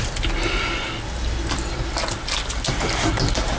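Light, scattered taps and clicks of kitchen utensils and dishes being handled.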